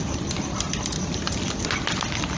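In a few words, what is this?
wood fire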